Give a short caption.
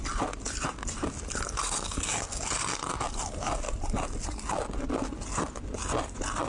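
Ice being bitten and chewed close to the microphone.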